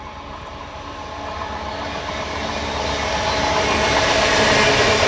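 Diesel-hauled passenger train approaching, the rumble of its locomotive and wheels on the rails growing steadily louder.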